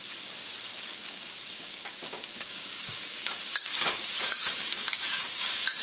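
Sliced vegetables and pork sizzling in oil in a hot wok, a steady hiss. From about three and a half seconds in, a metal spatula scrapes and clinks against the wok as the food is stir-fried.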